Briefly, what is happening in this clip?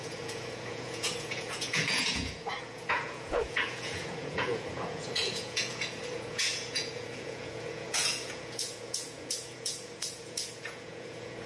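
Metal knocks and clatter from handling an opened gas range.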